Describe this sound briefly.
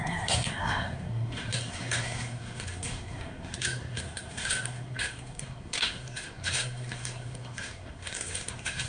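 Eating by hand from steel bowls: water-soaked rice (pakhala) being mixed and scooped, with scattered clicks and clinks of steel dishware and bangles.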